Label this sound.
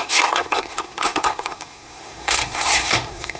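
craft materials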